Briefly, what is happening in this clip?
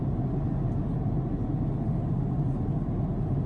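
Steady cabin noise of an Airbus A330neo in cruise at about 11,600 m: a constant deep roar of airflow and engine drone, unchanging throughout.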